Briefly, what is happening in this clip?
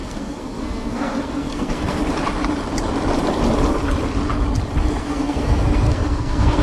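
Mountain bike ride down a dirt trail.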